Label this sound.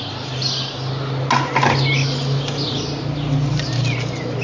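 bird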